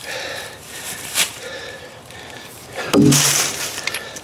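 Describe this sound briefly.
Double-bit axe chopping into a fat-lighter pine knot in a log, swung with its grub bit.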